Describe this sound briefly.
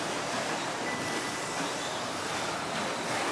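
Electric radio-controlled short-course trucks racing on an indoor dirt track: a steady wash of motor and tyre noise, with a faint high motor whine that comes and goes.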